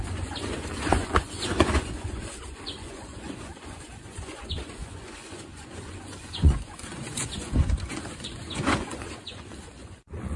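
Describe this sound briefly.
Guinea pigs munching fresh grass: faint, irregular crunchy chewing and tearing of the blades, with soft rustling.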